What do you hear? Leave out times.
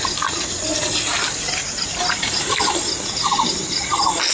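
Water pouring from a plastic watering can onto soil and leaves, a faint trickling and dripping.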